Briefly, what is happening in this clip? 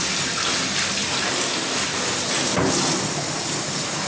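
Shower water spraying onto potted houseplants and into a bathtub, hosing the dust off their leaves: a continuous hiss of running water.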